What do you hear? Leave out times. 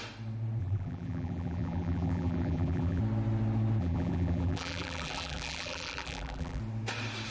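C4 Corvette's 5.7-litre V8 being cranked over by the starter without firing.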